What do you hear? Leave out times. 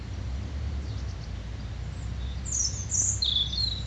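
Small birds chirping and singing in short, scattered phrases over a faint, steady low rumble of road traffic.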